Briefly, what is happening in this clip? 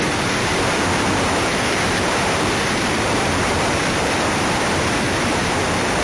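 Loud, steady rush of wind and propeller noise picked up by a camera riding on a radio-controlled model airplane in flight.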